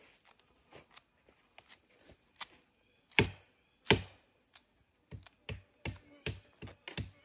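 Hands plucking feathers from a dead bird: short sharp clicks and taps. Two louder knocks come about three seconds in, then a run of quicker taps about three a second, over a faint steady high hiss.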